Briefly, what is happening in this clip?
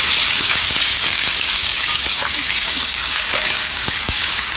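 Food frying, a steady sizzle with many small scattered pops.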